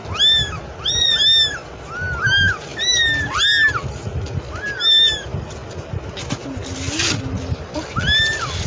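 Several young kittens mewing over and over: short, high-pitched mews that rise and fall, coming thick and fast for the first half, pausing a little past halfway, then starting again.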